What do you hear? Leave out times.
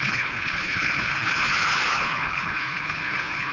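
Wind rushing over the microphone of a bike-mounted camera, with tyre noise on tarmac, on a road bike riding at about 20–25 mph: a steady rushing hiss.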